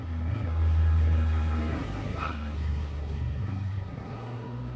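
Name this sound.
dog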